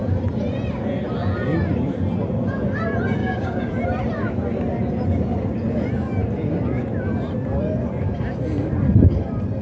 Soundscapes > Urban
Recorded in late-August 2023 while waiting outside of Clancy's By The Sea on the boardwalk of Ocean City, New Jersey.